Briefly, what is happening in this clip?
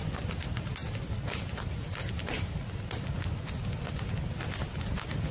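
Wood fire burning in a fireplace, crackling with many sharp pops at irregular intervals over a steady low rush.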